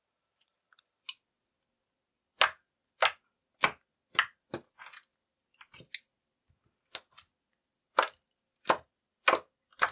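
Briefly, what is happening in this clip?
Slime being squished and stretched by hand, giving sticky, crackly irregular clicking.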